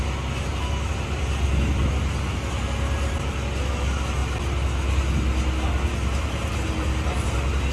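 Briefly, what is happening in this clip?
Steady low drone of a fishing boat's engine running.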